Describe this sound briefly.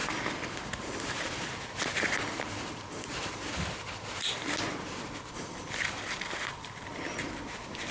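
Rubber-gloved hands working the piston assembly of an ATE brake master cylinder: irregular small metal clicks and taps from the piston, spring and seals over the crinkly rustle of the gloves rubbing on the parts.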